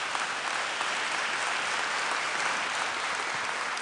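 Audience applauding, fairly faint, building in the first second and slowly fading out near the end.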